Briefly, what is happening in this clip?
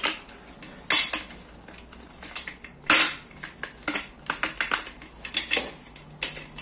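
Casters being snapped into the chrome five-star base of a Kring Fit office chair.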